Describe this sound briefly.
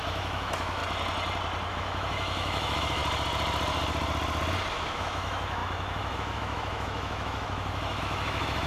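Motorcycle engine idling steadily.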